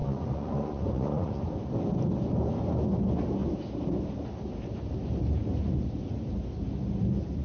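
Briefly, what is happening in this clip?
Rolling thunder from a nearby lightning strike.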